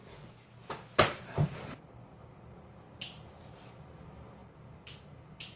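Two sharp clicks or knocks about half a second apart, the second with a low thud, then a quiet room with a few brief soft hisses.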